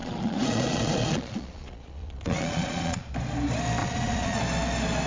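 Power drill boring a pilot hole with a small bit into a white particleboard bed panel. It runs in three spurts: one of about a second, then a longer run from about two seconds in, broken once by a short pause.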